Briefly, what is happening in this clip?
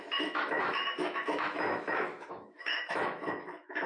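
A metal tool knocking and scraping in quick repeated strokes inside the ceramic trap of an Indian squat toilet.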